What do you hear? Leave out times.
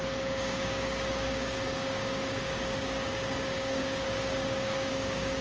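Doosan Puma V550-2SP CNC vertical turning center running under power: a steady whine over a low hum and machine noise.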